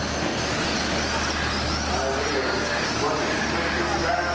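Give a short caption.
Electric short course RC trucks racing on a dirt track, their motors whining up and down in pitch as they accelerate and brake. Indistinct voices talk over them, with a steady low hum underneath.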